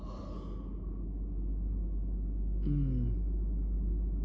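Steady low rumble inside a car's cabin, with a brief falling hum from a person about three seconds in.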